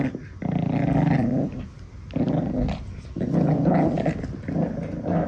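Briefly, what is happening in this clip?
Pekingese puppy growling in a string of about ten short growls with brief pauses between them, play-growling over a stuffed monkey toy that it is mouthing.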